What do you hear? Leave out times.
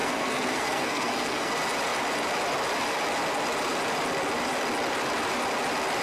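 Navy Seahawk helicopter running on deck with its rotor turning: a steady turbine whine over dense rotor and engine noise.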